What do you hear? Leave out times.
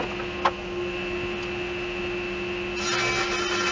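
Table saw running steadily while ripping half-inch plywood into trim strips.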